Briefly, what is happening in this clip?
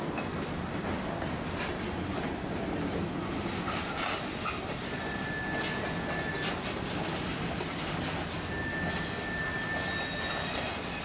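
Freight train of covered hopper cars and tank cars rolling past, a steady rumble of steel wheels on rail with clicking over the rail joints. Several short, high wheel squeals come through it.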